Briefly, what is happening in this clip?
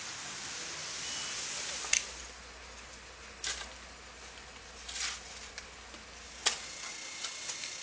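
Steady hiss of rain on wet pavement.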